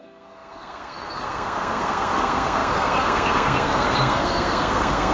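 Outdoor street ambience fading in over about two seconds, then holding steady: a constant traffic hum with small birds chirping now and then.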